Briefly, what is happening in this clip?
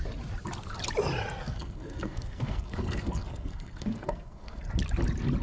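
Water sloshing and trickling against the side of a boat while a large snapper is held in the sea.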